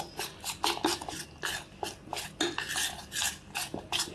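A utensil stirring thick flour-and-egg batter in a stainless steel bowl, scraping and clinking against the metal in quick strokes, about four a second.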